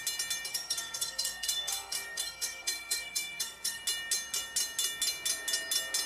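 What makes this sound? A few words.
crossing bell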